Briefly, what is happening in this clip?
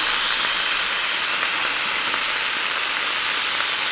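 Food frying in a pan, with a steady sizzle.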